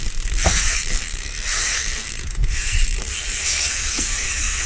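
A fishing reel being wound in against a hooked ling, a fine whirring and clicking of the reel, over a steady low rumble.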